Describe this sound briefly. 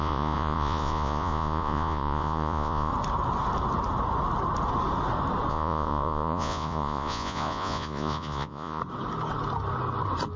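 Steady wind and road rush picked up by a camera on a moving vehicle.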